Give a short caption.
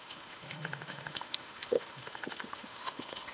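Underwater reef ambience picked up by a compact camera held underwater.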